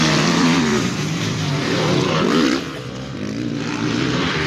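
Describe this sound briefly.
Motocross bike engines racing, revving up and falling back over and over as the riders open and close the throttle.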